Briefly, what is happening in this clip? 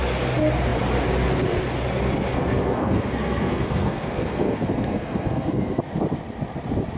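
A Northern passenger multiple-unit train runs past along the platform.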